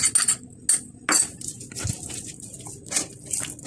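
A spoon clinks and scrapes against a small glass bowl as beaten egg is poured out, with one louder knock about one and a half seconds in. Softer wet clicks follow as a hand mixes the egg into spice-coated fish in a plastic tub.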